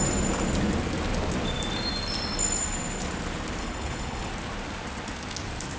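Soft, steady rain-like patter with scattered light clicks and a few short, high chiming notes. It fades gradually and cuts out at the very end.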